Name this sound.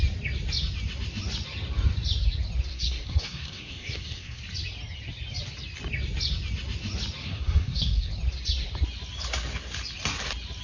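birds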